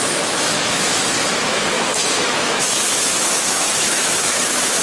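Live-steam model locomotive hissing steam. A sharper, higher hiss comes in between two and three seconds in and holds.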